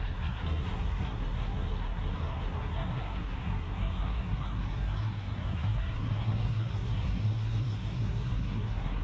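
A classic car's engine running at a low idle as the car creeps past. The deep exhaust rumble is steady and grows a little louder for a few seconds past the middle.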